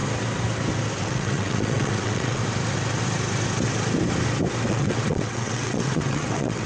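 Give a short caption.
Small motor scooter engine running steadily at low cruising speed.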